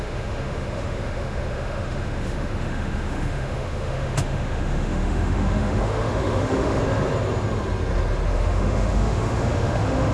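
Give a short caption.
Volvo VNL860 semi-tractor's diesel engine heard from inside the cab as the truck pulls away and drives slowly without a trailer.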